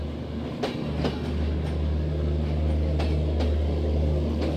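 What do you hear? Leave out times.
Passenger coaches rolling slowly past on departure, their wheels clacking over rail joints in irregular clicks over a steady low rumble.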